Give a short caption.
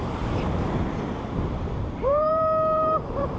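Steady rush of wind over the camera microphone during a tandem paraglider flight.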